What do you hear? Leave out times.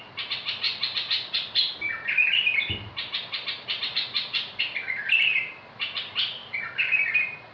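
Caged bulbul singing.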